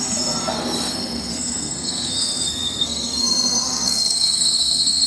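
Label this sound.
train wheels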